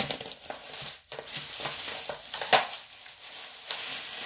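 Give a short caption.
Plastic cling film being pulled and peeled off clear plastic meat trays, crinkling and crackling in irregular spells with a few short pauses.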